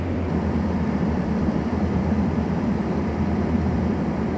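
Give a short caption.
Heavy drilling-rig machinery running steadily: an engine's low hum under a broad mechanical noise, growing louder and dropping back at a few points.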